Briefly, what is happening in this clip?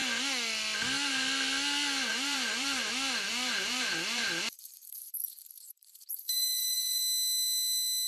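Electric die grinder with a carbide burr cutting into an aluminium cylinder head's combustion chamber. The motor's whine wavers up and down in pitch as the burr is pressed and eased against the metal.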